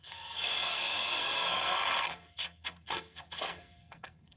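Cordless drill driving a self-tapping screw through a plastic junction box into a steel trailer tongue: the motor runs with a steady whine for about two seconds, then stops. A few sharp clicks and knocks follow.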